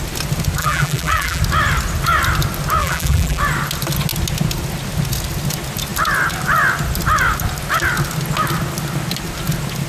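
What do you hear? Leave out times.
Wood fire crackling in a cast aluminum chiminea.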